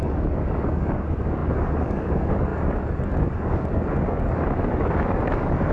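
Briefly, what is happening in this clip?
Steady, loud wind rush buffeting the microphone on a moving scooter, mixed with the scooter's running and road noise.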